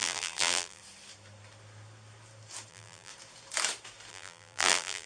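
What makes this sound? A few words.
plastic film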